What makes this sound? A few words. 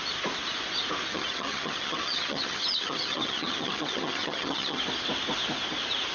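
chicks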